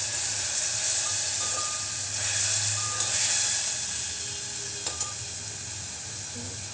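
Onions and whole spices frying in hot oil in an aluminium pot, sizzling after a spoonful of water, with a metal spoon stirring and scraping them. The sizzle slowly dies down toward the end.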